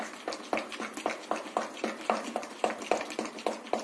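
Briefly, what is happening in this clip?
Steel spoon stirring thick idli batter in a bowl, mixing in fruit salt.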